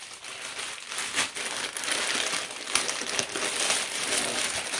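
Clear plastic packaging bag crinkling as it is handled and pulled open. The crinkling grows busier and louder from about two seconds in.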